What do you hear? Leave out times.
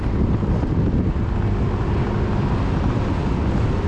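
Steady rumble of a motorbike under way, heard through a bike-mounted action camera: wind buffeting the microphone mixed with engine and road noise.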